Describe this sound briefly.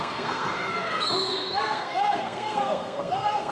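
Roller derby pack play in a large gym hall: roller skate wheels rolling and knocking on the wooden floor, with players' shouts and crowd voices echoing.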